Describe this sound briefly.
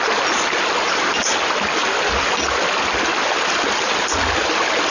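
Morels, chopped onion and asparagus sizzling steadily in hot oil in a metal frying pan.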